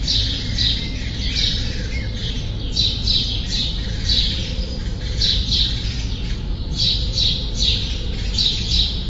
Berlin Bürknerstr., backyard window - early morning ambience
atmoshere in backyard, early morning
(Sony PCM D50, Primo EM172)
Berlin, Germany, 20 May 2019, 05:15